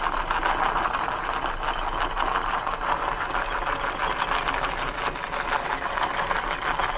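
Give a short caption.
Homemade popsicle-stick electromagnetic motor running on 12 V DC, its coils, reduction gears and shaft spinning a CD propeller with a steady whir of rapid, even clicking and rattling.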